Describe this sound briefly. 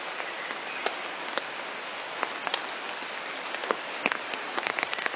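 Steady rain pattering on a tent, with many sharp individual drop hits.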